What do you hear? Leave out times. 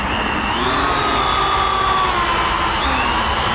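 Quadcopter drone's electric motors and propellers whining overhead, the pitch stepping and gliding up and down as it manoeuvres.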